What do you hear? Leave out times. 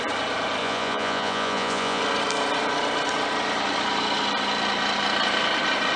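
A Sides Renault 4x4 forest fire truck's diesel engine idling steadily, growing louder as the microphone moves toward the cab.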